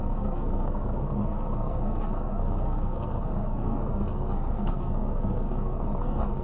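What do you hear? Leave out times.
Mercedes-Benz Citaro city bus engine idling steadily while the bus stands at a stop.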